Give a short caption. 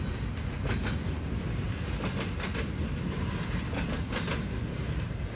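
Double-stack intermodal container train rolling past, its freight car wheels banging over the rail crossing diamonds in frequent sharp clacks over a steady low rumble.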